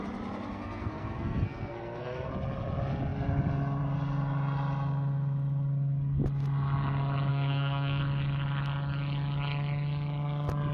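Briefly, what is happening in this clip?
Homemade gyrocopter in flight, its Subaru EA81 flat-four car engine and propeller running steadily.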